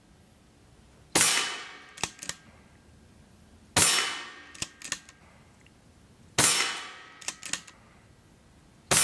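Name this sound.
air rifle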